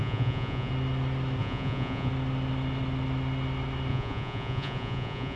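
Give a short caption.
Two sharp knocks.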